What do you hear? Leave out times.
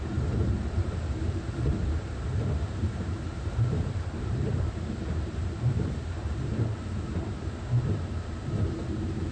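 KSRTC bus driving on the road: a steady low rumble of engine and road noise with frequent irregular thumps over bumps, and a faint high whine that drifts slowly lower.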